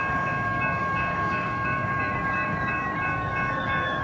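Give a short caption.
Siemens S70 light-rail car of the San Diego Trolley pulling into a station on curved track. Its rolling rumble grows as it nears.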